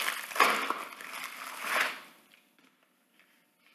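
Plastic poly mailer bag crinkling and tearing as it is pulled open by hand, stopping about two seconds in.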